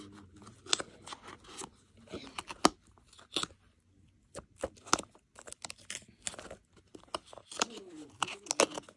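Irregular clicks, crackles and crinkles of a small box and its packaging being handled as an item is pushed into it by hand.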